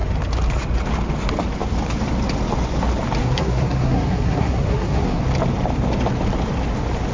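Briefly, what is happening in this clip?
A vehicle driving along a gravel road, heard from inside the cab: a steady low engine and tyre rumble with a low engine hum that rises and falls, and scattered light ticks.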